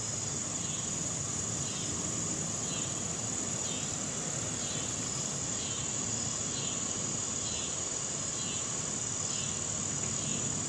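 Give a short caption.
Steady, high-pitched chorus of insects such as crickets.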